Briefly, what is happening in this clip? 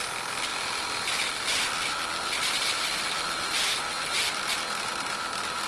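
Raitool 350 W mini lathe running at speed while a makeshift chisel cuts a spinning softwood blank: a steady motor whine under a loud, hissing scrape that surges now and then.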